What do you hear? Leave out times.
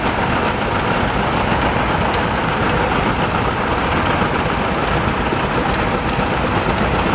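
Steady mechanical running noise of engines, even and unbroken, with a faint steady whine in it.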